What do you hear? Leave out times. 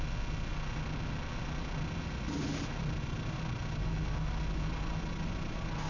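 A steady low rumbling drone.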